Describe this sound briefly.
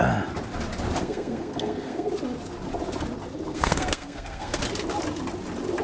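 A loft full of high-flying pigeons cooing, a dense overlapping murmur.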